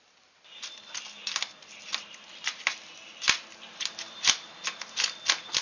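Big knife blade scraping the thick, strong scales off a large sea bass, scales flicking off. An irregular run of sharp scraping clicks, two or three a second, starting about half a second in.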